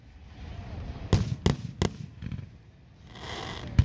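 Aerial fireworks shells bursting: three sharp bangs in quick succession about one and a half seconds in, and another bang near the end.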